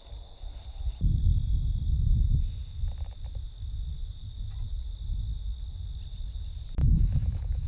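Insects chirping in a steady high drone with quick repeating pulses. Under it a low rumble of wind and rustling through dry grass swells about a second in and comes back suddenly near the end, where it is the loudest sound.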